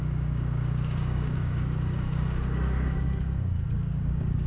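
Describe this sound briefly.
Scooter pulling away and riding at low speed through city streets, its engine and the wind and road noise making a steady low rumble.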